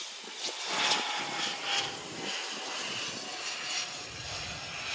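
Jet airliner engines heard at a distance around the airport: a steady rushing noise with a faint thin whine in it.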